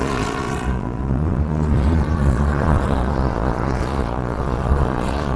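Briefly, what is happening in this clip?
Homemade 220 cc four-stroke V4 engine turning a three-blade propeller on a large radio-controlled model plane in flight.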